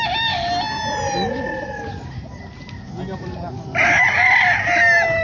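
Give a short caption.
Gamefowl roosters crowing.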